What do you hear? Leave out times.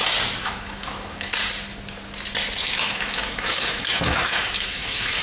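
Foil wrapper of a Magic: The Gathering booster pack being torn open and crinkled: a run of loud crackling rustles.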